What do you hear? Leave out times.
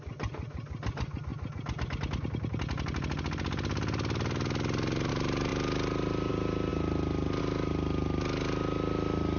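Kubota ZT155 single-cylinder diesel engine running.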